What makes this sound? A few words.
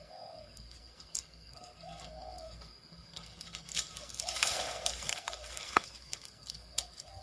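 dove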